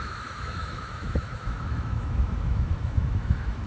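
Outdoor ambience: low wind rumble on a phone microphone, with a faint steady high tone in the distance that fades out about three seconds in.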